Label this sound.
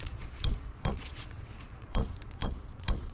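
wood chopping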